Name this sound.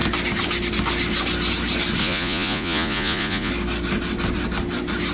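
sanding stick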